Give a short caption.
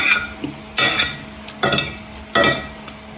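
Metal spoon and fork scraping and clinking against a ceramic plate, about a dozen short strokes in an uneven rhythm, as spaghetti in sauce is gathered up.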